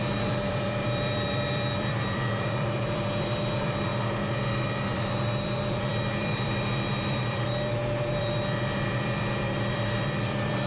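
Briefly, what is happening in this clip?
Small helicopter running steadily as it comes in to land: a constant low drone with several steady higher tones on top.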